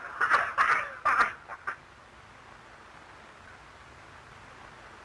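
Hearty laughter in several short bursts over the first two seconds, then only the steady hiss of an old film soundtrack.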